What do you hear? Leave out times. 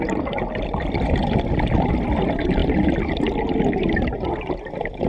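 Scuba regulator exhaust.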